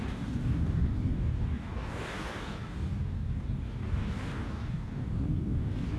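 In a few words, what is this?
rushing noise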